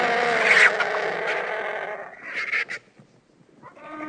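Vulture calling: a loud, harsh, noisy call of about two seconds that fades out, then a short squawk. Near the end a second, more tuneful drawn-out call begins.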